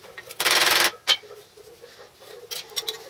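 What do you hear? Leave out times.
Stick (arc) welding on a steel profile: the electrode's arc crackles and spits in quick, even pulses, in stretches broken by short pauses, with a faint steady hum while it burns.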